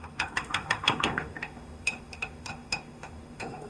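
Light, irregular clicks and taps from small fuel-sample containers and measuring gear being handled, several a second.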